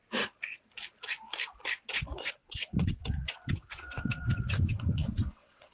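Machete blade scraping the charred skin off a fire-roasted snakehead fish in quick rasping strokes, about three or four a second, stopping about five and a half seconds in.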